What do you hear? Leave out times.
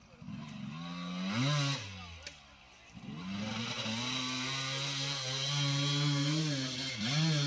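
Dirt bike engine revving up and down under throttle while climbing a rutted trail, its pitch repeatedly rising and falling.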